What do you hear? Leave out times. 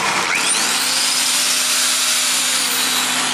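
Lincoln SA-250 welder's diesel engine running its generator while an angle grinder with a wire cup brush runs off the generator's power, testing whether the freshly cleaned commutator and brushes now make electricity.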